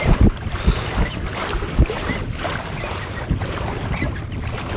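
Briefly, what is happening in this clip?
A few sharp handling clicks as a lobster claw is rigged onto a fishing lure.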